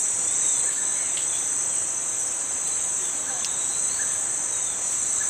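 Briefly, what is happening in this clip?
Steady high-pitched chorus of forest insects, one continuous even buzz.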